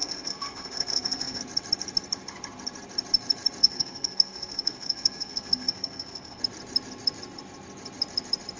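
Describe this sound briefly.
Metal lathe running with a steady machine hum while a single-point tool turns a steel bar. A high-pitched cutting whine comes and goes.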